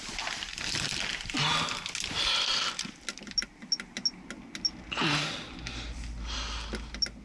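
Dash cam menu buttons being pressed repeatedly: a run of sharp clicks, a few with a short high beep, amid rustling of hands on the unit.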